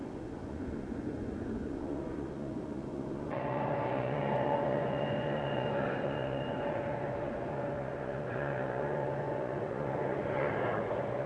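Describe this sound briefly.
Amtrak F40PH diesel locomotives working a passenger train upgrade, a steady engine drone over the rumble of the train.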